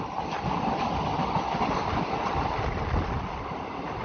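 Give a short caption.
Indian Railways passenger train running along the track, heard from aboard a coach: a steady rumble of wheels on the rails with scattered rail-joint clicks.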